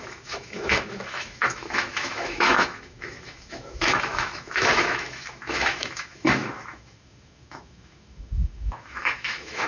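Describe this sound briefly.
Footsteps crunching and scuffing on the loose rock and gravel floor of a mine tunnel, in an irregular walking rhythm.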